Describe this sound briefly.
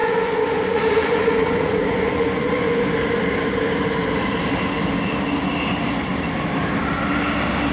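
Inside a Bombardier Innovia ART 200 linear-motor metro car running through a tunnel: steady rumble and rolling noise, with a whine that slowly slides up and down in pitch as the train changes speed.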